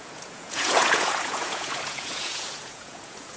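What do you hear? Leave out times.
Sea waves washing in.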